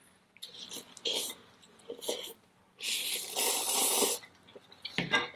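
Close-miked mouth and breath sounds of a person eating very spicy instant noodles: several short noisy bursts, and one long noisy rush lasting about a second and a half, starting about two and a half seconds in.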